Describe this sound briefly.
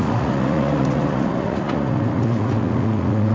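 Hyundai Genesis Coupe 2.0's turbocharged four-cylinder engine running steadily on a downhill run.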